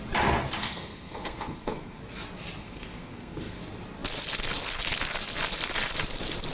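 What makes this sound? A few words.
thump and hiss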